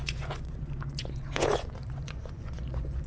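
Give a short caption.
Close-miked chewing and crunching of chicken leg curry with rice eaten by hand: many sharp crunching clicks with wet mouth sounds.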